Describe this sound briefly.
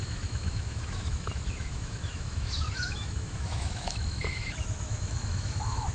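Rural outdoor ambience: a steady low rumble with a few faint bird calls scattered through it and a thin, steady high-pitched tone.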